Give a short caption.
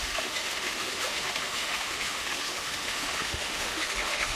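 Steady trickling, running water, an even hiss that holds at one level throughout.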